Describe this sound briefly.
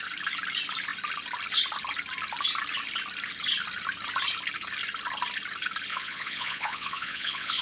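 Aquarium water trickling and splashing steadily.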